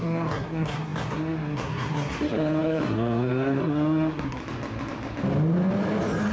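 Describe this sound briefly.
Several modified cars pulling away and accelerating hard one after another. The engine notes climb and drop again and again as each car revs up and shifts gear, with tyre hiss from the wet road.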